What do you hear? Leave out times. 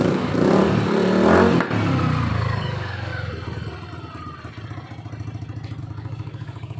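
Yamaha NMAX scooter's single-cylinder four-stroke engine running through a Yoshimura carbon-fibre slip-on exhaust.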